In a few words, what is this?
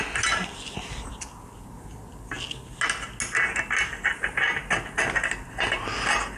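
metal parts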